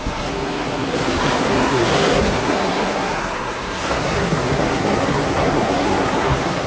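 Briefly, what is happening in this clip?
Ocean surf breaking on a sandy beach.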